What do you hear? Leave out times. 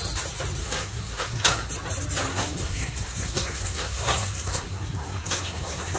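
Charcoal stick scratching and rubbing on drawing paper as dark patches are put down for the background, with scattered small taps. A steady low hum runs underneath.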